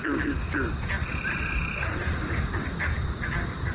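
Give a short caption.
Frogs calling from the water at night.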